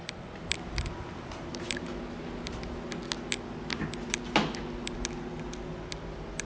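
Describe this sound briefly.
Irregular small metallic clicks and rattles of a key and door lock being worked.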